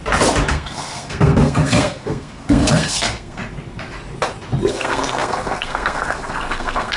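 A few clatters and handling knocks. About four seconds in, the glass lid comes off a pot of chicken stew, and a steady simmering hiss and bubbling carries on.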